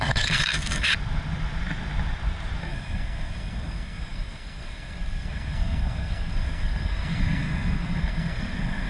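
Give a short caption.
Wind rumbling on the microphone.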